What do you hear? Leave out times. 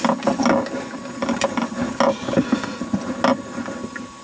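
Helmet-mounted camera's own recording: a steady mechanical hum with sharp, irregular knocks and clicks as the wearer moves over rocky ground.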